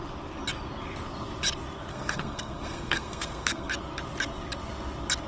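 Kitchen knife working raw meat on a wooden cutting board: a run of light, irregular clicks and taps as the blade meets the board, over a steady low background rumble.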